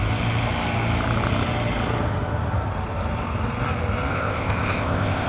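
Distant ATV (quad bike) engines running across the field, a steady drone whose pitch shifts slowly.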